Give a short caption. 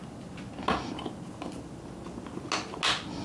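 An Allen key clicking and tapping against the bolts and seat plate of an office chair as the bolts are screwed down during assembly: irregular sharp clicks, some in quick runs, with short pauses between.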